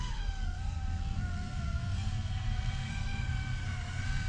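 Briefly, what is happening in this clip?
YUXIANG F09-S RC helicopter's motor and rotor whine, its pitch wavering up and down as the throttle changes, over a steady low rumble.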